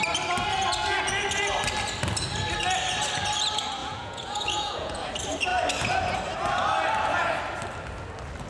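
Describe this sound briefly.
Basketball game sounds in a gymnasium: the ball bouncing on the hardwood court and players' and bench voices shouting, echoing through the hall.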